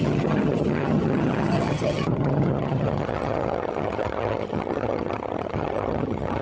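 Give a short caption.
Wind buffeting the microphone, a rough rushing noise that swells and drops, with a few abrupt changes where the footage cuts.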